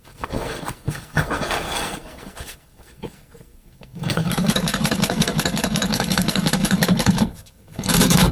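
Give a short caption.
Industrial sewing machine topstitching denim in short runs.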